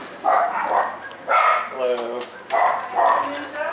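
Dog vocalizing in short, loud barks and yowls, about two a second, with a longer, lower-pitched drawn-out call about two seconds in.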